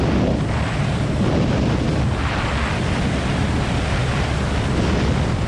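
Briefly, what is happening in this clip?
Wind buffeting the microphone on a Yamaha Aerox 155 VVA scooter ridden at speed.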